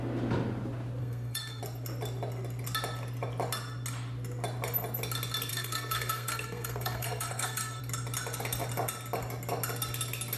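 A utensil stirring salad dressing in a glass measuring cup: quick, continuous clinking of the utensil against the glass from about a second in, over a steady low hum.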